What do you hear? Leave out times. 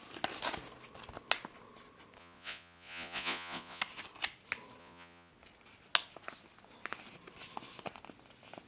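Thin plastic packaging pouch crinkling and crackling as it is handled and turned over in the hands, in irregular sharp crackles.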